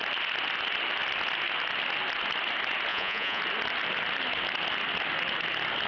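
Audience applauding: loud, steady clapping, with hands clapping close to the microphone.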